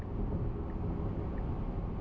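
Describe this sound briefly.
Steady tyre and wind noise inside a Tesla Model X cabin at highway speed.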